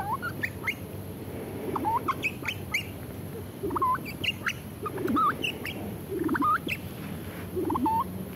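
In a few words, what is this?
pheasant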